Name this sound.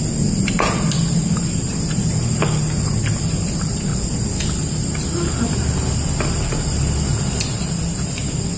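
eating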